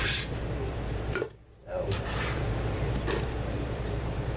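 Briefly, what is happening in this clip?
Cleaver chopping through smoked sausage onto a plastic cutting board.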